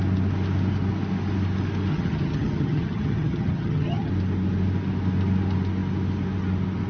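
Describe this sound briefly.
Combine harvester's diesel engine running steadily.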